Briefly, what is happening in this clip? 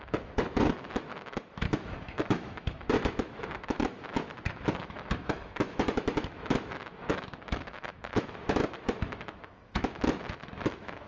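Aerial fireworks display: a rapid, almost unbroken barrage of bangs and crackles.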